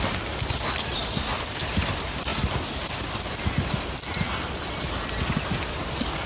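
Hoofbeats of a horse cantering on a sand arena: irregular dull thuds.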